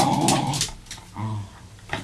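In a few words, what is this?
dog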